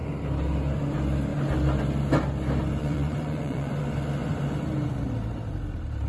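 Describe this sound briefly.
SANY SY75C crawler excavator's diesel engine idling steadily, with a few sharp clicks over it.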